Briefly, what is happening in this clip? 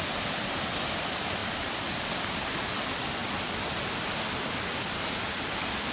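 Water rushing out through the gates of a lock-and-dam structure and churning into white water below: a loud, steady rush.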